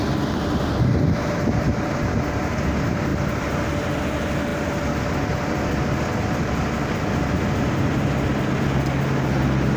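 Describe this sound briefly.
Tractor-driven thresher running steadily: the tractor's diesel engine hums with the machine's spinning drum and blower, over a dense rushing of threshed material pouring through.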